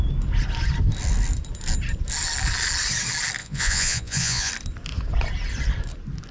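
Baitcasting reel working against a heavy fish that can't be moved, its drag and gears whirring and clicking in spells with short breaks. Under it is a gusty low rumble of wind on the microphone.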